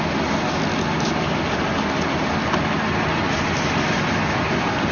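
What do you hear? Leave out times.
Steady background noise with a few soft clicks and rustles of hands handling leather upholstery trim and a thin cord.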